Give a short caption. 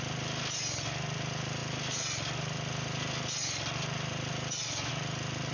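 Small petrol engine driving a circular saw bench runs steadily while the spinning blade cuts through black locust logs.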